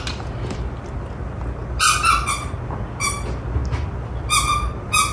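A husky whining in short, high cries, about half a dozen, coming in small clusters.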